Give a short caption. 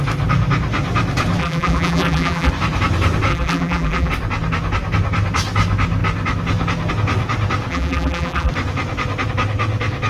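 A dog panting steadily and rhythmically throughout.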